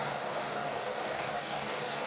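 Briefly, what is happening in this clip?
Eurocopter EC145 helicopter running on the ground, its twin turbine engines and rotor making a loud, steady whine and rush.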